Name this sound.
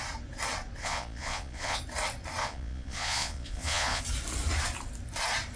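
dog brush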